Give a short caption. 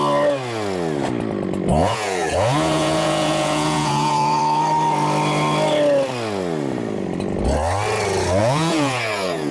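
Husqvarna 372XP 70cc two-stroke chainsaw limbing a felled langsat tree, revving up and dropping back again and again as it cuts through branches.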